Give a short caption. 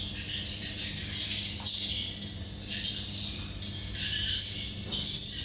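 Birds chirping and squawking irregularly over a low steady hum.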